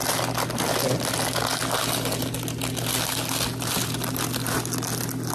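Plastic cookie packaging crinkling as it is handled, a dense irregular crackle that thins out a little in the second half.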